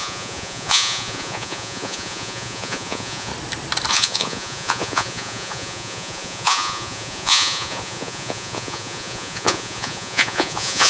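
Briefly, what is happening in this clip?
Polaroid Land Camera Model 250 being handled: irregular sharp clicks and clacks from its back and mechanism being opened and worked, with a few louder single snaps.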